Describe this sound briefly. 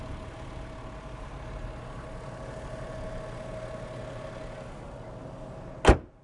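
Toyota Aristo's 2JZ-GTE twin-turbo straight-six idling with the bonnet open.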